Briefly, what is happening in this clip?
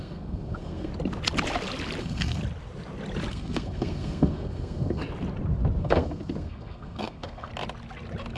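Wind buffeting the microphone and choppy water slapping against a kayak hull, with scattered short knocks and clicks of rod and tackle being handled.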